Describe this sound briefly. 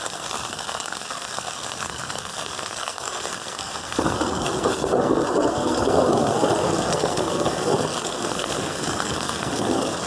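Thunder rumbling over a steady hiss of rain.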